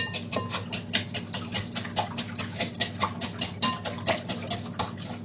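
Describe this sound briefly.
Eggs beaten in a glass bowl with a wire whisk.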